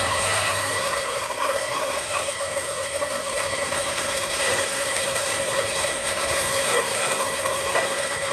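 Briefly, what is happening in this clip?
Bandsaw running and cutting through a wooden block.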